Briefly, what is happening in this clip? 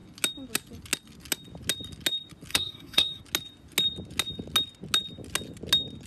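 Camping hammer driving a steel tent peg into hard ground.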